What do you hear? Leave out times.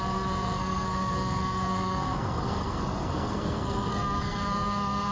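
Honda CR125 single-cylinder two-stroke shifter kart engine at high revs, held nearly steady at a high pitch.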